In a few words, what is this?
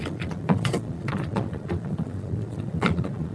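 handling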